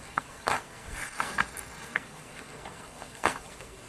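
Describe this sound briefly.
Scattered sharp clicks and knocks, about a dozen at irregular intervals.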